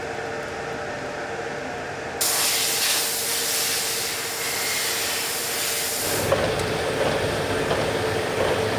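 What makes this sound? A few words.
polishing machine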